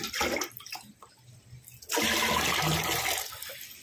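Water poured from a tin into a large cooking pot (degcha) to fill it. There are a few short splashes near the start, then a full gushing pour about two seconds in that tails off over a second or so.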